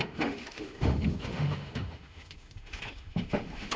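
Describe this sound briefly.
Water sloshing and splashing in irregular bursts as it is scooped out of the bottom of a motorboat with a cut-open tin can: the boat being bailed. Sharp knocks are scattered among the splashes.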